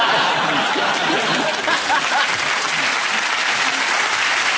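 Studio audience applauding steadily after a joke.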